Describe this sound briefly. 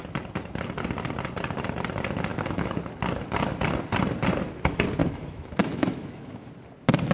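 Fireworks display.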